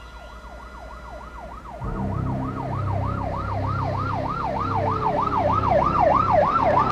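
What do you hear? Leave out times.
Ambulance siren in a fast yelp.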